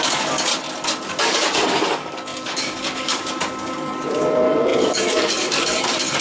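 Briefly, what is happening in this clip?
Metal arcade coins clinking and clattering in a coin pusher machine, as scattered clicks and knocks over the machine's steady hum and tones.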